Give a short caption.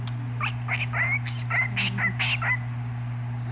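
A pet parrot chirping and chattering in quick, short calls.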